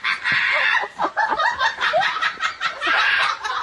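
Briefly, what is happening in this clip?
A person laughing in a long run of short, rapid bursts, picked up by a doorbell camera's microphone.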